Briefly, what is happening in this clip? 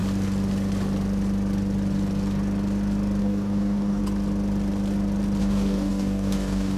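Walk-behind lawn mower running steadily with an even hum as it is pushed along.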